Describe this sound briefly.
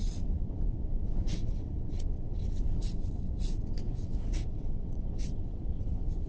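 Steady low rumble of a car moving, heard from inside the cabin, with scattered faint ticks.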